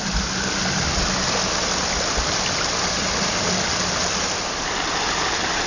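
Stream water pouring steadily over a small weir and a 3D-printed Coanda screen hydro intake, a continuous rush of water at the full flow of a rain-swollen stream.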